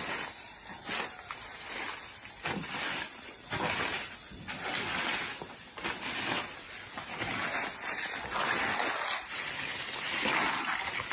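Steady high chorus of insects such as crickets, with irregular soft steps and rustles over it, a few slightly louder near the end.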